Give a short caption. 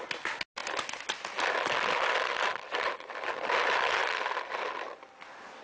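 Paintball markers firing: rapid sharp pops, in bursts, over a rushing noise.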